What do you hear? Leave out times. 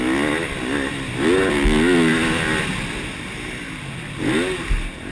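Yamaha YZ450F's four-stroke single-cylinder 450 engine, heard from on board the bike, revving up and down over and over as the rider works the throttle and shifts around a motocross track.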